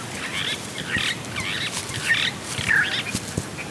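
Birds calling quietly, a repeated short chirping call about every half second, with a few faint ticks underneath.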